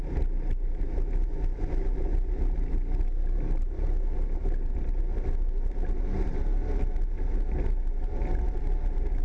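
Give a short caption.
Polaris off-road vehicle's engine running steadily as it drives over a rough forest trail, with a strong, continuous low rumble.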